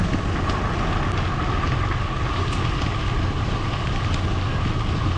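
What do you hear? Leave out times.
Wind buffeting the microphone of a camera on a moving bicycle.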